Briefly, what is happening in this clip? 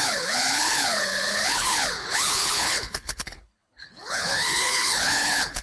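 Brushless motors and propellers of a GEPRC Cinelog 35 FPV cinewhoop drone whining, the pitch swooping up and down with the throttle.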